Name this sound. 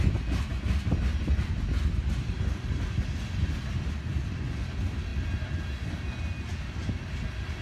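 freight train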